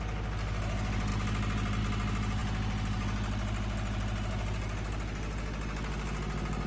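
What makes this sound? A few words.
diesel generator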